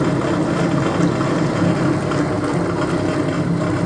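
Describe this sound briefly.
Hoover W3590 single-tub washing machine running its wash: the motor hums steadily while the hot water and whites churn in the tub.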